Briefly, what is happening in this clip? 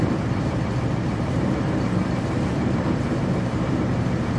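Interior sound of a 1999 NovaBus RTS transit bus: its Cummins ISC inline-six diesel running steadily, heard from inside the passenger cabin.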